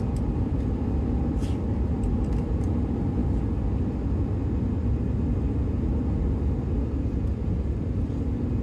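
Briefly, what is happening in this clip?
Steady cabin roar of an Airbus A320 in flight shortly after takeoff, heard from a seat by the wing: the jet engines and the rush of air over the fuselage. It holds at an even, loud level.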